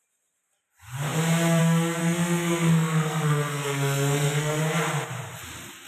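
Electric orbital sheet sander switched on about half a second in and run against a wooden door frame, its motor a loud steady hum whose pitch wavers as it is pressed on the wood. It eases off briefly near the end, then picks back up.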